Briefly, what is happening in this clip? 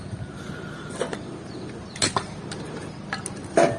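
A few sharp clicks or knocks at irregular intervals over a quiet background.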